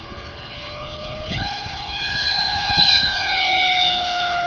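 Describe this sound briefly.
Radio-controlled model jet flying overhead.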